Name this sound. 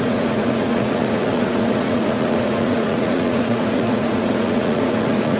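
machine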